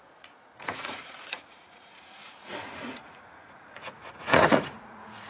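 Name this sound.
wooden shelf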